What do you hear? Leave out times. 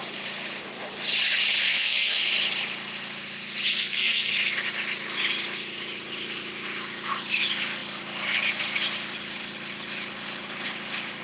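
Simpson 4200 PSI gas pressure washer's engine running steadily, with repeated bursts of loud hissing spray as the high-pressure jet blasts algae off concrete steps.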